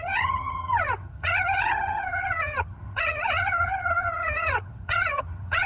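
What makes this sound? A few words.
dog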